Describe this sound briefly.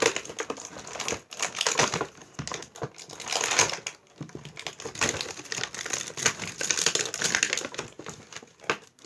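Toy packaging crinkling and rustling in irregular handfuls, with sharp clicks and rattles, as small toys are unpacked from it.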